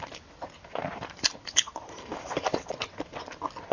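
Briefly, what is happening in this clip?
A person biting and chewing fried food close to a clip-on microphone: irregular crunches and mouth sounds, busier in two stretches.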